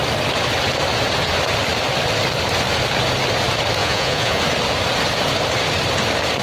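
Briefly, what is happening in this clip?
Steady hiss of falling water, dotted with scattered sharp ticks like drops landing close by.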